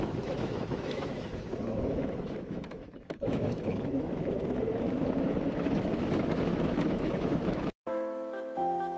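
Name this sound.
electric ride-on toy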